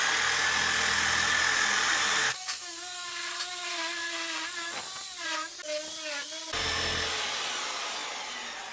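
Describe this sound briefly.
Angle grinder with an abrasive cut-off disc cutting through a cast bronze piece, the motor's pitch rising and falling as the disc bites into the metal.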